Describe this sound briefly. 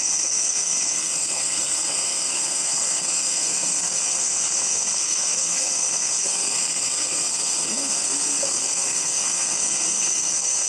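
Steady high-pitched insect chorus.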